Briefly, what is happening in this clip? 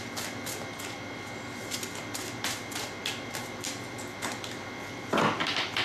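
Oracle cards being shuffled by hand: a run of light, scattered clicks and flicks as cards slide through the deck.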